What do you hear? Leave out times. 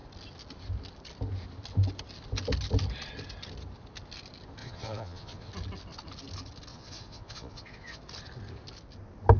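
Gear and handling noise on a fishing boat as an angler fights and lands a bream: scattered clicks and knocks.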